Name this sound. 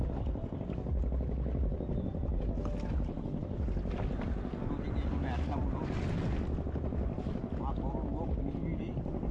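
wind and water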